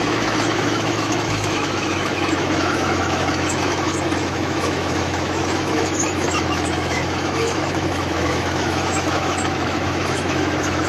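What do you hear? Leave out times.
Diesel farm tractor engine running close to the microphone, with other tractors working nearby.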